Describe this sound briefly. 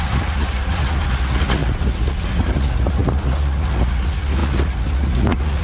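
Wind buffeting the microphone and rolling tyre noise from a moving ICE Sprint X 26 recumbent trike on an asphalt path, a steady loud rumble. Scattered small clicks and rattles run throughout.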